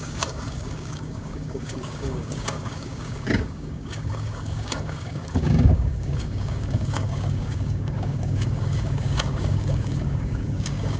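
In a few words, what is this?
boat engine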